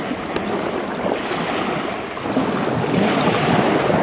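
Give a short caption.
Small waves washing up on a pebble beach.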